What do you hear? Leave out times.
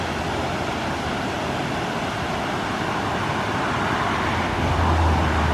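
Steady rushing of a man-made waterfall cascading over stepped rocks into a pond.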